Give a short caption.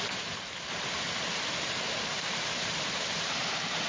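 Hailstorm: hailstones and rain pelting down hard, a dense steady hiss and patter of hail striking the ground and surroundings.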